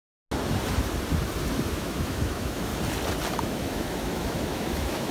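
Ocean surf breaking and washing up a sandy beach, with wind rumbling on the microphone; it starts suddenly after half a second of silence and then runs steadily.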